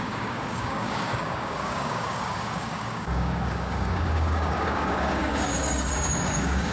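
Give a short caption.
Road traffic passing along a city street, a rushing tyre-and-engine noise.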